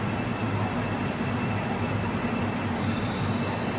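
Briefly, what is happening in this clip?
Seoul Subway Line 4 electric train pulling into the platform and slowing to a stop, a steady rumble of wheels on rail. Faint high squeals drift through it.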